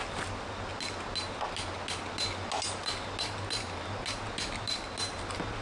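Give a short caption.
Tent stakes being hammered into stony riverbed ground.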